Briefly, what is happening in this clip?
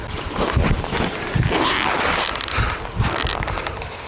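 Rustling with scattered knocks and scrapes, with no engine running.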